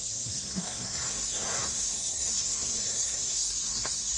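Steady high-pitched drone of an insect chorus in forest trees, with a faint click near the end.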